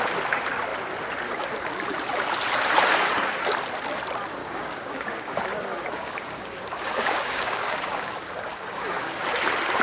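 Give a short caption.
Small sea waves washing onto a shore.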